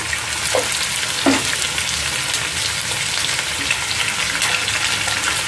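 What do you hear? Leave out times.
Marinated chicken pieces sizzling as they are dropped into hot mustard oil and onion masala in a heavy-bottomed pan.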